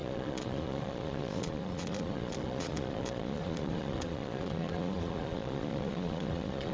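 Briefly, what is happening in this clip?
Embraer E190 cabin noise with the GE CF34 turbofans running at a steady, even pitch while the jet rolls along the ground, heard from inside the cabin. There are many faint scattered clicks over the hum.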